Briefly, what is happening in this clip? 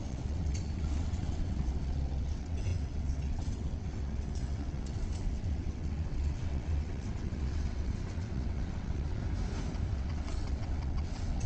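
Freight train's covered hopper cars rolling past over a grade crossing: a steady low rumble of steel wheels on the rails with rattling from the cars.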